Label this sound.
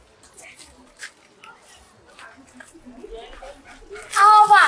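voice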